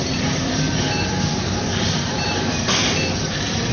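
Steady background hum of a gym room, with one brief click about three seconds in.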